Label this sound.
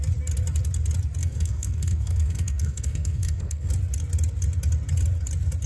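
car engine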